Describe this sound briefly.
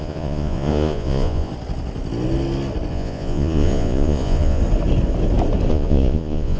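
Motorbike riding in traffic, heard from the rider's camera.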